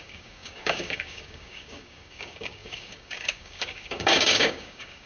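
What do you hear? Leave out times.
Scissors snipping cardboard in short irregular cuts, with the cardboard template rustling and being handled. A few louder knocks and rattles come in between.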